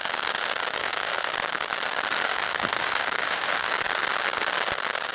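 'Terminator' Diwali spark-spraying stick firework burning, a steady fizzing hiss thick with fine crackles and a few sharper pops as it throws out sparks.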